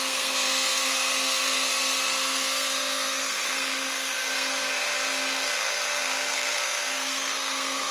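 Homemade 12 V DC air compressor pump running steadily on 12 volts: an even electric-motor hum with a high hiss over it.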